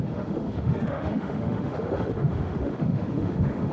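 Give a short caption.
Steady rumble of a moving road vehicle, with wind buffeting the microphone and a few faint clicks.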